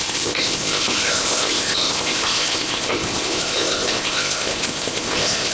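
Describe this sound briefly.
Duck meat curry being stirred with a wooden spatula in a pot, sizzling faintly with a few light knocks of the spatula against the pot.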